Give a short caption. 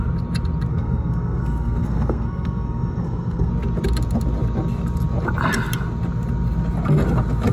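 Scattered sharp clicks and light knocks as wire connectors are handled and hooked to a truck horn's terminals, over a steady hum.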